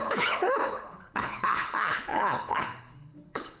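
Men laughing hard in several bursts.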